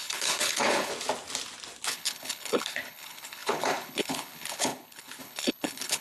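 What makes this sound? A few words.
packaging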